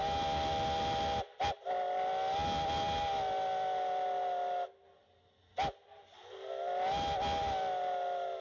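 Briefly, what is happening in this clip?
A group of three Lunkenheimer brass steam whistles blown together in a series of about six long blasts. Each blast is a chord of several tones that bends up as the valve opens and sags as it closes, with short toots between blasts and steam hissing in the pauses.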